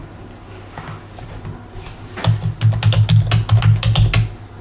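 Computer keyboard typing: a quick run of keystrokes starting about halfway through, each with a light click and a dull thud.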